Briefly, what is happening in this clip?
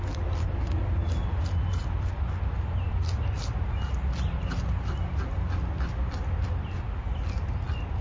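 Fish scales being scraped off a whole white bass with a fork on a plastic cutting board.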